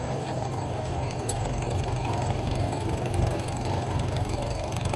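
1941 Farmall H tractor's four-cylinder gasoline engine running steadily with an even pulse just after starting, then cutting out with a sharp knock near the end: a bad start that does not hold.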